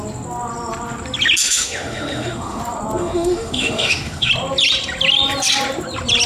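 A flock of budgerigars chattering: a continuous low warble under loud, sharp chirps, with a burst about one and a half seconds in and a run of several more from about four seconds in.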